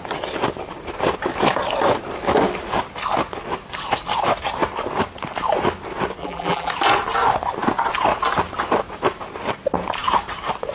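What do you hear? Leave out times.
Freezer frost ice being bitten and chewed: dense, irregular crisp crunching and crackling, bite after bite.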